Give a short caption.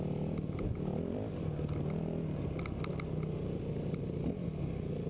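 Yamaha WR250F dirt bike's four-stroke single-cylinder engine riding a rocky trail, its revs rising and falling as the throttle opens and closes.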